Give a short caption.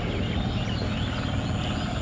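Outdoor birdsong: many small birds chirping.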